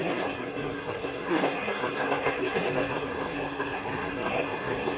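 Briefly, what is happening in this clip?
Passenger train coaches running along the track, heard from aboard at an open doorway: a steady rumble and rattle of the carriage, with occasional sharp clacks from the wheels.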